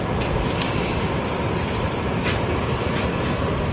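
Steady low rumble with a few faint clicks.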